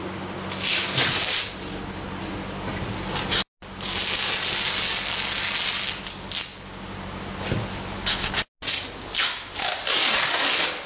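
Masking tape being pulled off the roll in several noisy stretches of a second or two, with short ticks between as it is pressed along a frame.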